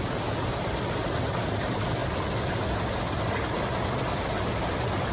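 Steady rushing of a forest stream and waterfall, an even noise with no change through the whole stretch.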